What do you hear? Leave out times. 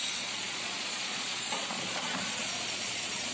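A two-die dona pattal (paper plate and bowl) making machine running, with a steady hiss throughout.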